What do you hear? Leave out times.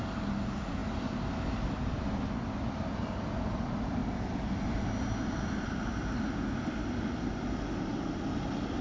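Boeing 777F freighter's GE90 turbofan engines running at idle taxi thrust, a steady jet whoosh and rumble with no spool-up.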